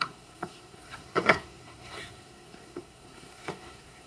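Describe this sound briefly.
Irregular metallic clicks and taps as a camshaft gear is worked into mesh with the crankshaft gear of a small Briggs and Stratton engine to line up the timing marks.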